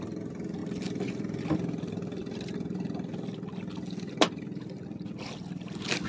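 Small boat engine idling steadily, with a few sharp clicks over it, the clearest about two-thirds of the way through.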